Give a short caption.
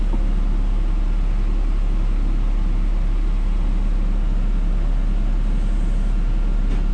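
Diesel engine of a 2006 International medium-duty truck idling, heard from inside the cab as a steady low drone.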